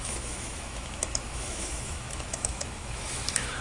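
A few faint, scattered computer keyboard clicks over a low steady hum.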